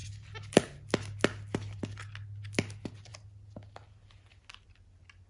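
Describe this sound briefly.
Capuchin monkey handling a hardcover book on a bed: a run of sharp taps and clicks from the book's cover and pages.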